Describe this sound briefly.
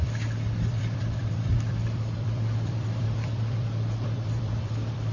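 Aerosol choke cleaner sprayed onto an oily metal cover.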